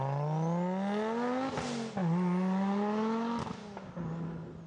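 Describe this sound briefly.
Rally car engine under hard acceleration, revs climbing steeply through the gears with sudden drops at each shift.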